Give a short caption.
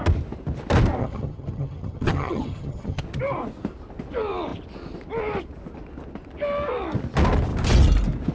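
Film fistfight: repeated heavy thuds and impacts of punches and bodies slamming into walls and fixtures, irregular and closely spaced, with grunts and strained vocal effort in between.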